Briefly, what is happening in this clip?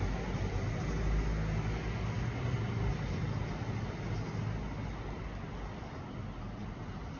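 City street traffic, led by a nearby double-decker bus's engine running with a steady low hum.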